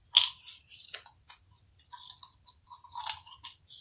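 Small orange plastic container being handled on a tabletop: a sharp click about half a second in, then scattered light clicks and a short rustle.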